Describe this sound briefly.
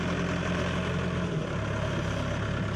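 Old JCB backhoe loader's diesel engine running while the loader bucket scoops and lifts sand. The engine speed steps up and down several times as the load changes.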